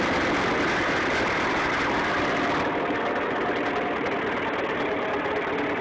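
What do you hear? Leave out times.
Massey Ferguson 35 tractor engine running loud and steady as it tows a sledge through snow.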